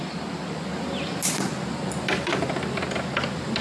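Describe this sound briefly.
7/16-inch steel slingshot balls striking a wooden catch box hung with a cloth backstop.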